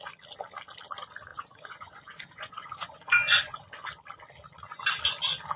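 Fish curry simmering in a pan, the thick gravy bubbling and popping in a steady patter, with louder bursts of bubbling about three and five seconds in and a short knock just before the end.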